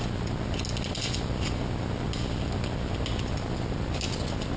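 Scissors snipping along the edge of a tinted headlight-cover piece: a quick run of snips about a second in, then single snips spaced out, over a low steady hum.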